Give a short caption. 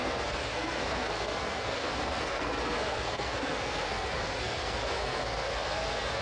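Jungle nature-sounds recording: a steady rushing noise.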